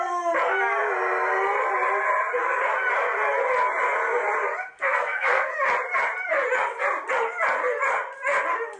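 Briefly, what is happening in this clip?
Two Brittany dogs howling together in long, wavering, overlapping howls.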